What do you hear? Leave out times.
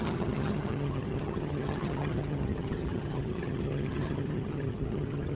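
Wind rumbling on the microphone, with a steady low hum held on one pitch underneath it.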